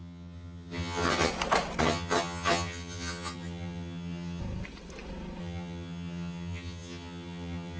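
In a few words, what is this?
car tyre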